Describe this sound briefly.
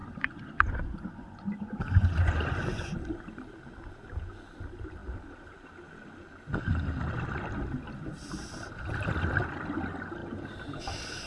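A scuba diver breathing through an open-circuit regulator underwater: a hiss on each inhalation.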